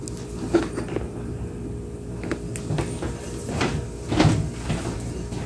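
A few faint, short knocks and rustles of handling, the loudest near the end, over a steady low room hum.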